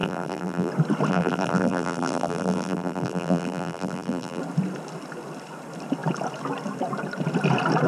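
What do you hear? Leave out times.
Scuba diver breathing through a regulator underwater.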